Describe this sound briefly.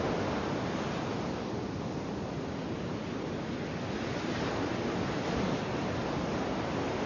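Storm surf.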